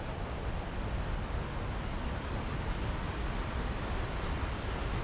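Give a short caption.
Waterfall.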